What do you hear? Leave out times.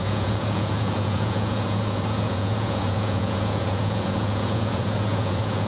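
Cirrus SR22's six-cylinder piston engine and propeller droning steadily in the cockpit through approach and landing.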